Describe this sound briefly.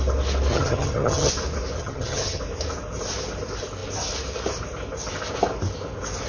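Hands kneading flour-tortilla dough in a stainless-steel bowl: soft, irregular pats, scrapes and small clicks as the dough is pressed and folded, over a faint steady hum.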